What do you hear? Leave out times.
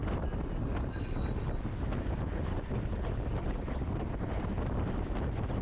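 Steady wind rushing over the microphone of a camera mounted on a track bicycle riding at speed around a velodrome.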